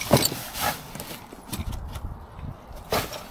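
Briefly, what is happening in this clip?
Rubbish being rummaged by hand in a metal skip: plastic bags rustling and polystyrene blocks and cardboard scraping and knocking.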